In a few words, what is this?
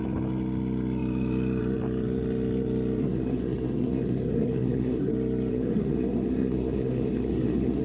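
snowmobile engine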